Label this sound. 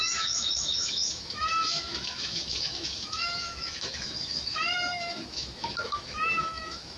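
cat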